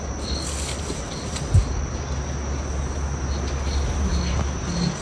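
Insects chirping: a short high chirp repeating about twice a second over a steady high drone, with a single dull low thump about one and a half seconds in.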